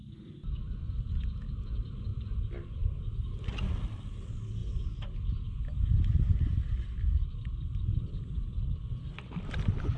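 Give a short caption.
Uneven low rumble of wind on the microphone as a kayak moves across open water.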